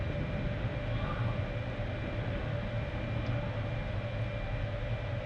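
Submersible's motors running underwater: a steady low rumble with a faint steady whine above it.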